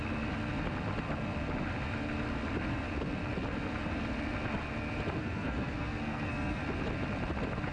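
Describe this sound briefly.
Ultralight aircraft's pusher engine and propeller running steadily at cruise power, with wind rushing over the microphone.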